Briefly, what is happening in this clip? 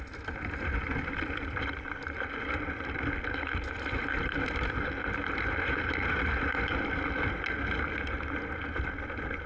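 Kayak hull crunching and scraping through a sheet of thin pond ice, with many sharp cracks and ticks of breaking ice.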